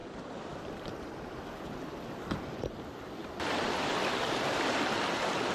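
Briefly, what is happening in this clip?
Fast river rapids rushing steadily.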